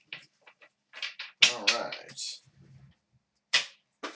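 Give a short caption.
Hockey card packs being torn open and stacks of cards handled and flicked through: an irregular run of short papery rustles and crinkles, with a few sharp snaps.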